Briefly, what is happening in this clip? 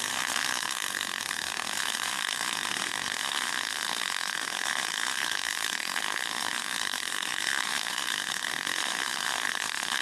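MIG welding on a rusty steel axle part: the arc gives a continuous crackling hiss at an even level, without a break.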